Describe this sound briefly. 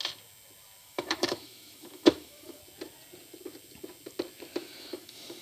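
Handling noise from a thermal mixer's hard plastic base being moved and set down on a workbench mat: scattered light clicks and knocks.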